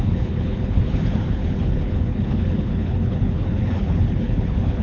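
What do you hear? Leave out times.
Wind buffeting the microphone and small waves washing against rock boulders, with a faint steady hum underneath.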